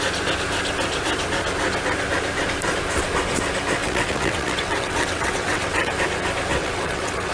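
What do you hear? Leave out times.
Dog panting close up, rhythmic breaths through an open mouth.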